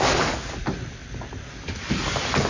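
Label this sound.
jacket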